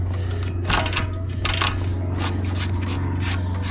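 A gloved hand scraping and flicking gravel chips off a road bike's rear tyre as the wheel is turned, with irregular clicks and scrapes, the loudest about a second in and again near two seconds. The stones are from fresh loose-chip pothole patching that has stuck to the tyre.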